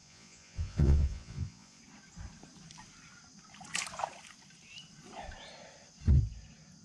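Dull thumps against a bass boat's deck and hull and a brief splash as a hooked bass is reached for over the side and lifted aboard by hand. The loudest thumps come about half a second in and again near the end.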